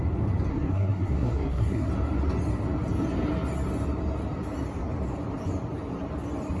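Inside an MTR M-Train electric multiple unit under way: a steady low rumble of wheels on rail and running gear, easing slightly quieter near the end.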